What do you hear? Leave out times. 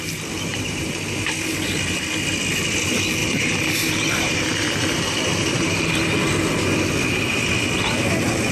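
Knife carving a small painted wooden fridge magnet by hand, with occasional small clicks and scrapes, over faint distant voices and a steady low hum.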